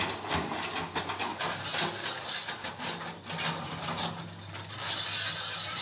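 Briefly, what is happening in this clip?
Komatsu crawler excavator with its diesel engine running steadily while the steel bucket scrapes and shoves through broken rock.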